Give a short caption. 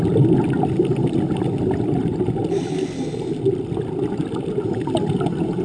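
Underwater sound heard through a GoPro housing: a steady muffled bubbling and gurgling of water.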